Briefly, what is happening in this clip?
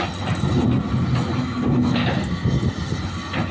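Heavy diesel engines of a Hitachi hydraulic excavator and dump trucks running steadily. Frequent knocks and clatter come from soil and rock being loaded into a steel dump-truck bed.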